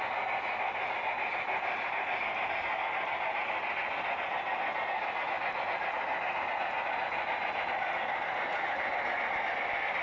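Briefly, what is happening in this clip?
Large-scale model steam locomotive running along the track toward the microphone, its steady running noise growing louder as it approaches.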